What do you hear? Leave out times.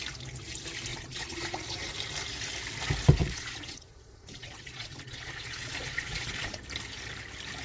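Water pouring in a steady stream from a large dehumidifier's full collection tank into a sink and running down the drain.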